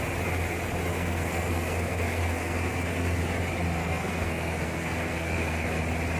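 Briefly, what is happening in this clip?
Vehicle engine running steadily under load as it climbs a steep concrete mountain road, heard from inside the cab as a constant low hum.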